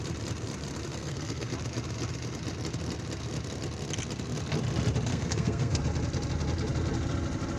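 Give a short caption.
Speedboat engine running at speed, with wind and water rushing past the hull.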